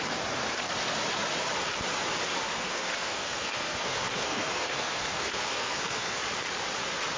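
Shallow Pacific surf washing in over a flat sandy beach: a steady hiss of waves, with a light tick repeating evenly about every half second and a bit, in step with walking.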